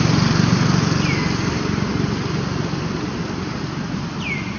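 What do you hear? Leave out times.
A road vehicle passing.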